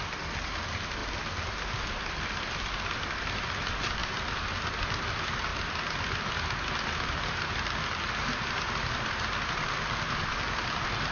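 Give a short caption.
HO-gauge model trains running on sectional track, a KiHa 40 diesel railcar set and an EH200 electric locomotive with tank cars: a steady hissing rumble of wheels and motors with faint clicking.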